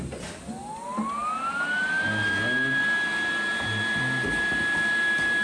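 Welder switched on after a clunk: a whine rises over about two seconds and then holds steady at a high pitch.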